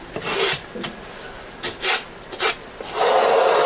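Metal palette knife scraping and spreading paint across a stretched canvas. A few short strokes come first, then one longer, louder scrape from about three seconds in.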